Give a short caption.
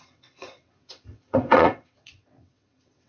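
Chopsticks and a spoon clinking against a plate and rice bowl while eating: scattered light clicks.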